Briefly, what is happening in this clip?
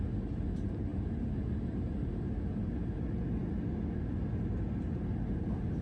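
Steady low-pitched cabin noise inside an Airbus A319 on descent, from its jet engines and the airflow around the fuselage.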